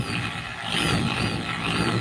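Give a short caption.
Electric drill running with its bit boring out the rivet post of a Hot Wheels diecast car's metal base, its pitch wavering up and down.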